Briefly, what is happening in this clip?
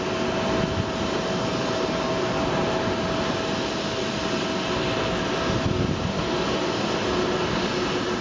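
Jet aircraft noise on an airport apron: a steady rushing drone with a constant whine.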